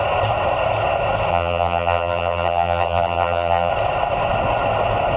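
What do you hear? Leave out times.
Steady wind rush over the camera's microphone, mixed with tyre and road rumble, as a bicycle coasts fast downhill on asphalt.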